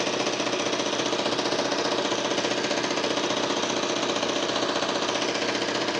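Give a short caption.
Domestic electric sewing machine running at a steady speed, stitching a folded fabric strip onto cotton.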